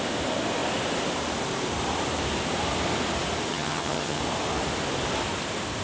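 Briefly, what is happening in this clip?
Fan flywheels of several Concept2 air rowing machines spinning together as athletes row, a steady rushing noise with slight swells as strokes overlap.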